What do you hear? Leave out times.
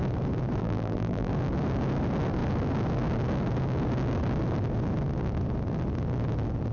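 Honda Dominator NX650's single-cylinder four-stroke engine running steadily as the bike is ridden, with wind noise over the microphone.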